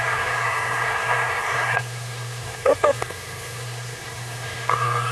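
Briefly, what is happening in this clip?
DTMF touch-tone control tones sent over a ham radio link to command a remote base station: short beeps.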